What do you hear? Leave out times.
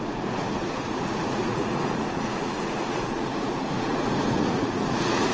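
Lake waves crashing and washing over a rocky shore.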